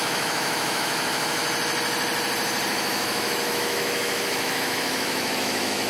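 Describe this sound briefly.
Large Cummins diesel generator set running at a constant speed, a loud, steady machine noise with a constant hum.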